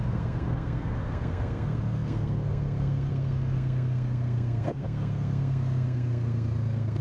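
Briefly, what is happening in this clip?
Kawasaki Versys 650's parallel-twin engine through a Giannelli aftermarket exhaust while riding.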